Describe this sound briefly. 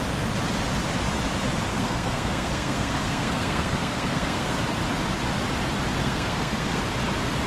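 Waterfall rushing, a steady loud wash of falling water.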